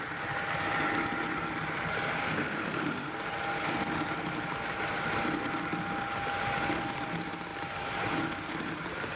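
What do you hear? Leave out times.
Fleischmann HO-scale model trains running on the layout track: a steady small electric motor whir with the rattle and ticking of wheels and wagons on the rails.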